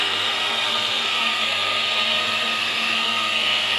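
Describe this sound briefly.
Electric chainsaw with a 22-inch bar cutting steadily through a thick log: a continuous high motor whine with the chain rasping through the wood. The pitch dips a little now and then as the chain bites harder.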